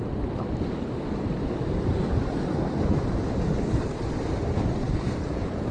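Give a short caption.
Whitewater rapids rushing and splashing around a kayak hull, with wind buffeting the microphone.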